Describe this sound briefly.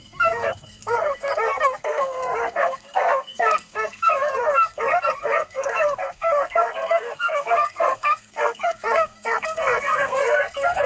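A pack of beagles baying together in full cry, many voices overlapping without a break, as the hounds run a rabbit's scent trail.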